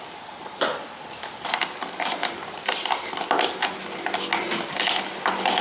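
Hand screwdriver turning a screw through a round wooden fitting into a wall. Faint, irregular small clicks and scrapes start about half a second in.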